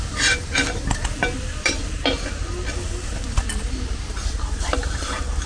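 Metal spatula scraping and tapping against a wok while lifting fried fritters out of hot oil, with a faint sizzle of frying. Sharp clicks come irregularly, loudest at the start and about one and a half seconds in.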